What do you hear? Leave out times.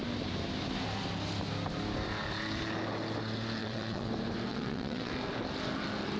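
Super banger racing cars, usually with 3-litre engines, running around an oval track; their engine notes climb in pitch again and again as they accelerate, over a steady noisy din.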